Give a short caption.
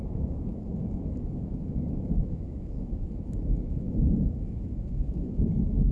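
Rolling thunder from a nearby thunderstorm.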